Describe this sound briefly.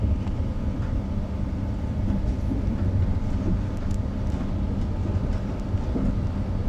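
Cabin noise of a Trenord TAF electric multiple unit running at speed: a steady rumble of wheels on rail under a steady low hum, with a few faint clicks.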